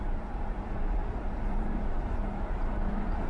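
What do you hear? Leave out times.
City bus driving, heard from inside the cabin.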